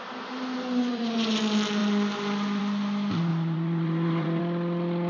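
Volvo S60 Polestar TC1 touring car's turbocharged 1.6-litre four-cylinder engine at racing speed, passing close and pulling away under acceleration. It is loudest about a second in, then drops suddenly in pitch at a quick upshift about three seconds in and carries on steadily.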